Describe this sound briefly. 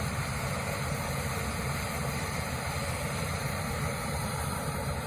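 Steady, loud engine drone with a heavy low rumble and a hiss over it, unchanging throughout.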